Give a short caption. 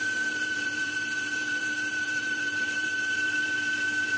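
Metal lathe running.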